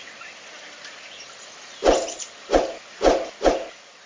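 An animal calling four times in quick succession, starting about halfway through, over faint background ambience.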